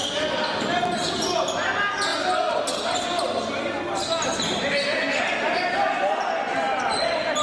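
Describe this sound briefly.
The sounds of an indoor basketball game: a basketball bouncing on the court over steady shouting and chatter from players and spectators. It all rings out in a large gymnasium.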